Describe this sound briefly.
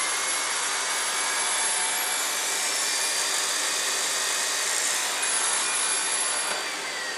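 Dyson DC05 cylinder vacuum cleaner running, with a steady high motor whine and a whistling airflow tone that slides up and down in pitch as the floor tool is fitted and pushed over carpet.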